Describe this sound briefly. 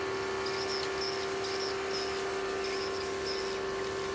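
An engine running steadily at one constant speed, giving an even hum.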